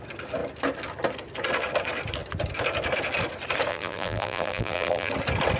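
Bicycle ridden over a rough track, making a fast, uneven run of rattles and clicks, with a low knock near the end.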